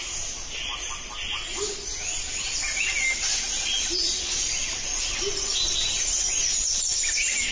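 Tropical forest ambience: a steady high chirring of insects and birds, with short chirps over it and a few brief low calls every second or two.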